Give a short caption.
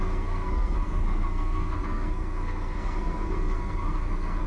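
Electric hand mixer running without a break, its beaters working through a bowl of food; the motor holds a steady pitch, rising and falling slightly in loudness as it works.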